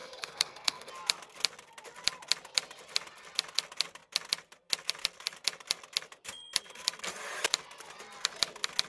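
Manual typewriter keys clacking steadily at about five strokes a second. About six and a half seconds in, after a short pause, a bell dings and the carriage slides back, and the typing starts again on a new line.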